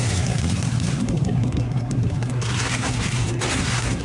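A plastic bag of frozen french fries rustling and crinkling in a few short bursts as it is pulled from a freezer case and handled, over a steady low hum.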